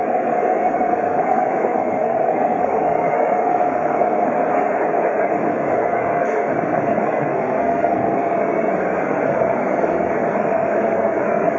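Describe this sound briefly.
Tokyo Metro 02 series subway train running at speed through a tunnel, heard from inside the car.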